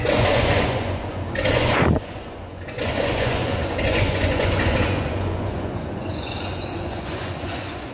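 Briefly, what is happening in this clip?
Gardner 8L3B straight-eight marine diesel just started and running loud and rough, its speed held by hand at the injection pump rack because the governor's trigger box is missing.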